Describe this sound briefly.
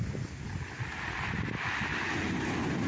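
Sea surf breaking and washing up a pebbly shore.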